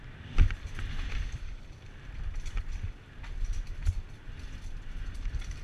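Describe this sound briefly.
Mountain bike ridden along a dirt singletrack, its tyres rolling over dirt and leaves with a steady low rumble. The bike rattles and knocks over bumps.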